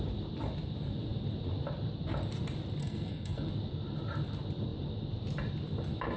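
A knife cutting through soft baked poppy-seed buns in a glass baking dish lined with baking paper, with faint crackling and a few light clicks of the blade, the sharpest clicks near the end. A steady low hum runs underneath.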